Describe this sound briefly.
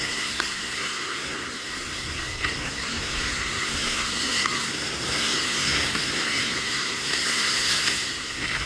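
Sea waves breaking against rocks, with a steady hiss of foaming surf that surges louder a few times as bigger waves come in.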